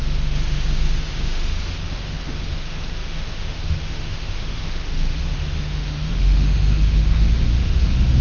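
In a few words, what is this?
background noise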